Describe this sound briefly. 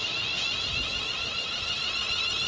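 ScotRail Class 380 Siemens Desiro electric multiple unit moving along the platform, its traction equipment giving a steady high whine over wheel-and-rail rumble.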